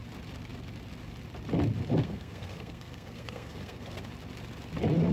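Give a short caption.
Steady rain falling on a car.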